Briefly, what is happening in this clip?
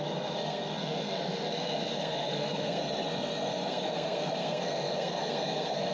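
Steady rushing noise from outdoor riverside footage played back through a computer's speaker.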